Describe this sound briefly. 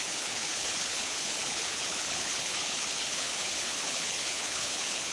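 Saluopa waterfall: a steady, loud rush of falling water.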